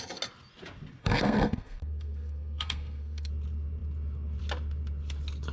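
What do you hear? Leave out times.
Small clicks and taps of hands and a tool working at a plastic sensor connector in a car's engine bay.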